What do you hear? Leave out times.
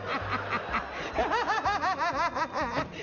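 A man laughing hard, a long run of quick, rhythmic ha-ha pulses.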